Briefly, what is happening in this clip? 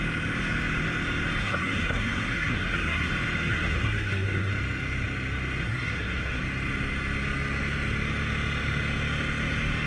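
A 2018 Can-Am Outlander 450 L ATV's single-cylinder engine running steadily as the machine is ridden along a dirt track.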